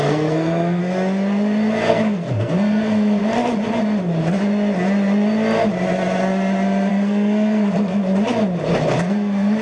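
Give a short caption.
A Peugeot 208 T16 R5 rally car's 1.6-litre turbocharged four-cylinder, heard from inside the cabin, revs hard under full throttle. Its pitch climbs and falls back many times through gear changes and lifts for corners. Short sharp cracks are scattered through it.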